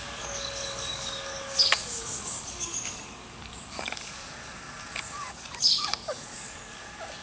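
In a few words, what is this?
bird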